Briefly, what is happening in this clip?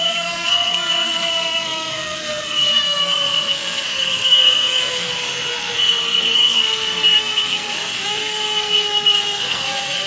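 Steady mechanical whine of disinfectant-spraying machinery on a fire truck, with several tones slowly drifting up and down in pitch as it runs.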